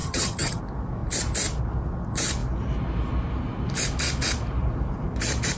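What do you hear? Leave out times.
Aerosol can of Simoniz gloss black spray paint firing a series of short hissing bursts, often two or three in quick succession with pauses between, as a die-cast toy car body is given its colour coat.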